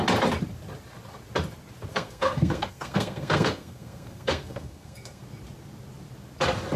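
Rummaging in an open refrigerator: irregular knocks and rattles of containers being moved on the shelves, with a short quiet spell before a last cluster near the end.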